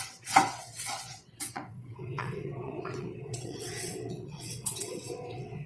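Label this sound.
spatula stirring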